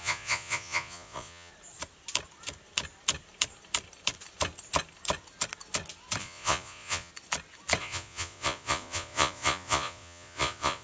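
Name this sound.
cleaver chopping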